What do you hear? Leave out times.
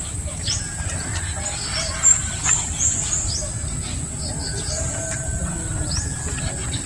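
Chickens clucking faintly in the background, with a few soft clicks and scrapes as hands scoop meat from a split young coconut.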